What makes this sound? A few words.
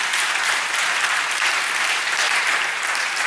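audience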